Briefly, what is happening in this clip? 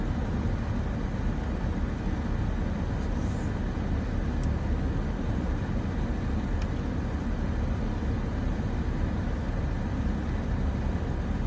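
Steady low rumble and hiss inside a car's cabin, from the car's engine idling, with a few faint ticks.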